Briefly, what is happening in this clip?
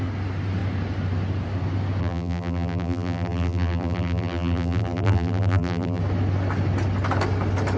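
Diesel locomotive approaching along the track, its engine drone growing steadily louder.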